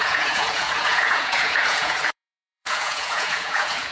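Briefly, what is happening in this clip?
Hail and heavy rain falling on a corrugated metal roof, a loud, steady hiss of countless small impacts.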